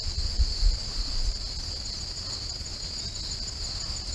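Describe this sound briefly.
Steady high-pitched trilling of an insect chorus.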